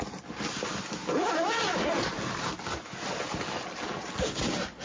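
The long zipper of a backpack's main compartment being pulled open: a steady rasp running for a couple of seconds. A short pitched sound that rises and falls rides over it about one and a half seconds in.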